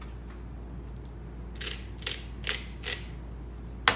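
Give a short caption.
Hand-twisted pepper mill cracking peppercorns.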